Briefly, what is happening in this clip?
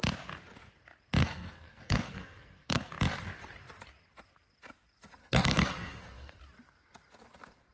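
Great Grizzly Mini Brocade Crown Waterfall 18-shot firework cake firing.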